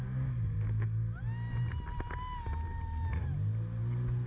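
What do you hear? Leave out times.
Jet ski engine running hard.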